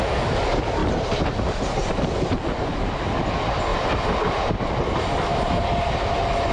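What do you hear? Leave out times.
ICF-built Mumbai suburban EMU local train running at speed: steady rumble of steel wheels on the rails.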